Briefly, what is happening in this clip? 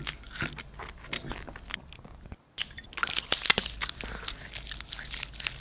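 Close-miked ASMR eating sounds: loud crunching bites and chewing in several bouts.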